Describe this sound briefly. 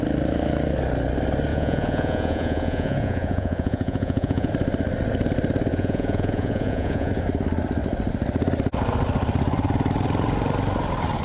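Off-road motorcycle engine running at low speed on a rough dirt track, its pitch rising and falling with the throttle.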